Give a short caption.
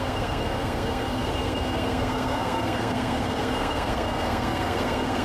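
Osaka Metro 25 series subway train approaching slowly along the platform, its running noise growing steadily louder.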